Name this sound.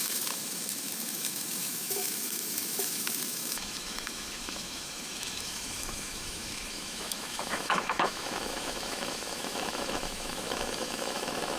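frying food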